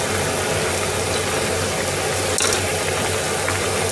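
Soup simmering in an aluminium saucepan over a steady low hum, with one sharp clink of the stirring spoon against the pan about two and a half seconds in.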